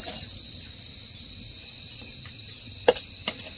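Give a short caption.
Insects singing in a steady, high-pitched drone.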